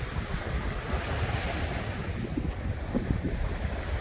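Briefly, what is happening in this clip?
Baltic Sea surf washing onto a beach, rising and falling in repeated swells. Wind buffets the microphone with a steady low rumble.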